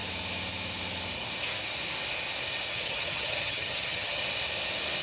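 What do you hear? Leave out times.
Burners of a glassblower's reheating furnace (glory hole) running with a steady rushing hiss.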